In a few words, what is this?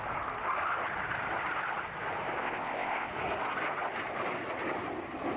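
jet aircraft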